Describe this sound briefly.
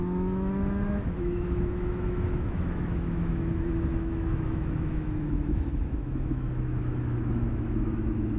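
Motorcycle engine heard from the rider's seat while under way.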